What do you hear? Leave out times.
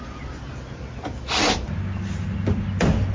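A small motor hums in two long stretches, each starting and stopping abruptly.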